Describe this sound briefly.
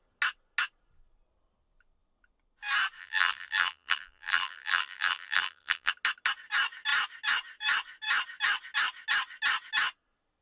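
Wooden box turkey call played in sets of rasping yelps with pauses between.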